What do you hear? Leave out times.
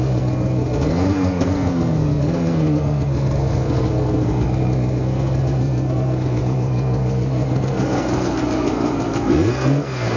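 Snowmobile engine under throttle, the revs rising and falling again and again as the throttle is worked, with longer stretches held at steady revs between the bursts.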